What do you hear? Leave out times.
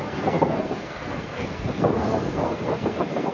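Busy open-air crowd ambience: indistinct chatter of many passers-by, with wind gusting on the microphone.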